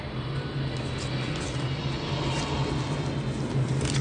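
Steady low hum and rumble, with a few faint clicks from playing cards being picked up and handled.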